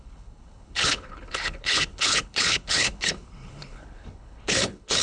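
DeWalt cordless drill with a socket extension driving the blade bolt home on a rotary mower, run in short trigger bursts. About seven quick bursts come over two seconds, then two longer runs near the end as the bolt tightens down.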